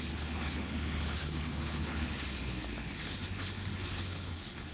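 A tractor engine running steadily, with sharp dry crackles and rustles over it.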